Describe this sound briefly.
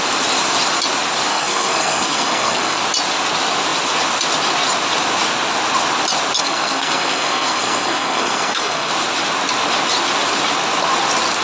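Chopped shallots, garlic, chilli and tomato stir-frying in oil in a wok over high heat: a steady sizzling hiss with scattered sharp crackles and spatula clicks.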